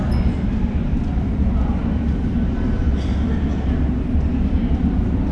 Sygrou-Fix metro station, Neos Kosmos, Athens - station ambience
the departing metro trains at Sygrou-Fix station produce at remarkable deep drone after they've left the station
(Sony PCM D50, Primo EM172)
Athina, Greece, 5 April 2016, ~20:00